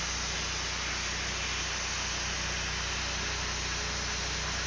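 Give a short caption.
Everlast Power Plasma 60C plasma torch on a CNC table cutting steel plate: a loud, steady hissing rush of the arc with a low hum beneath.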